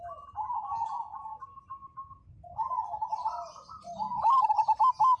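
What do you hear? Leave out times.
Zebra dove (perkutut) singing: a rhythmic run of repeated cooing phrases, several of them fast rolling trills, with faint high chirps of small birds in the background.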